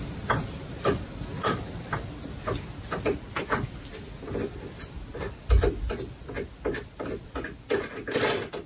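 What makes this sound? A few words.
tool handling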